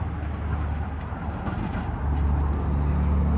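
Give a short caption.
Excavator's diesel engine running steadily as it tears down a building.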